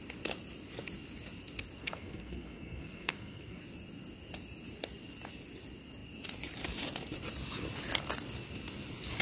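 Scattered soft clicks, scrapes and crackling from a knife scraping soil off wild mushroom stems and from hands working through dry leaf litter. The crackling grows denser in the last few seconds.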